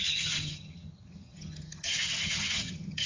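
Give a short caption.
Brass wire brush scrubbing the gold-plated metal case of an ST Dupont Ligne lighter to clean off grime, in rapid back-and-forth strokes.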